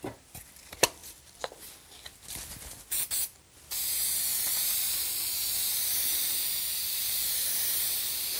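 Aerosol can of spray adhesive spraying: a steady, faint hiss that starts about three and a half seconds in and runs on for about six seconds. It comes after a few light clicks and two short puffs.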